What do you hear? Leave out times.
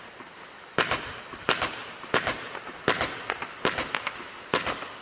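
A low-noise 170-shot firework barrage cake firing shot after shot.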